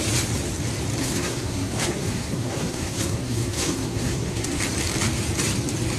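Dry plant stalks and leaves rustling and snapping in irregular crackles as plants are pulled out of a garden bed by hand, over a steady low outdoor rumble.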